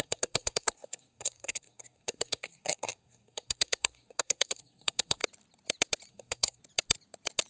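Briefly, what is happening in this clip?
Hand tools picking and scraping at gritty rock and soil around an embedded stone.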